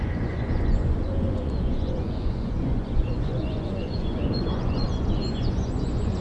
jindrisska 18. inner yard
In the inner yard at Jindřišská street sings a nightingale, though just from the speakers placed in the passage. The yard is hosting the flower shop.